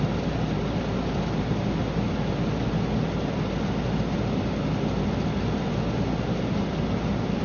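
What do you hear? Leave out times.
Air conditioner running steadily: an even low rumble with a fainter rushing hiss of airflow above it, unchanging throughout.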